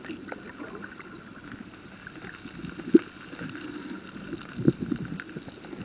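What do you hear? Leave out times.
Muffled underwater noise from a camera held in the water.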